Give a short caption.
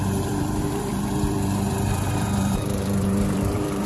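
Riding lawn mower's engine running steadily at high throttle as the mower drives through and mows tall grass and weeds.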